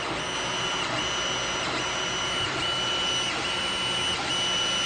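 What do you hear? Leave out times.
Creality Ender 3D printer running a print: a steady whir from its fans and motors.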